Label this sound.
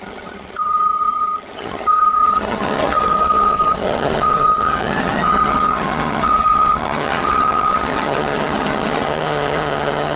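earthmoving machine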